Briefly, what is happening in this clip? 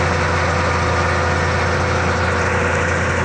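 The 6.2-litre diesel V8 of a 1986 Chevrolet K30 CUCV contact truck, running steadily at idle.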